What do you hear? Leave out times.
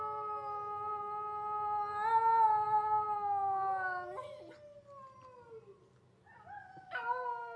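A small terrier howling along with wolf howls from a television.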